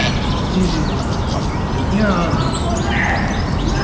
In a forest, birds singing, sheep bleat and kids have fun.
Ottignies-Louvain-la-Neuve, Belgium